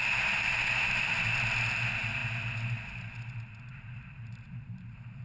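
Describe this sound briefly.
Car engine and wind and road noise while driving a winding mountain road.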